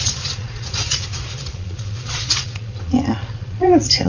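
Silicone mold being flexed and peeled off a cured epoxy resin casting: faint rustling with a few small sharp clicks, over a steady low hum.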